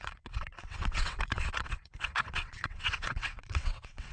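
Cabin rattling and knocking as a vehicle drives slowly over a rough, bumpy dirt road: a dense, irregular clatter of sharp clicks and knocks over a low rumble of engine and tyres.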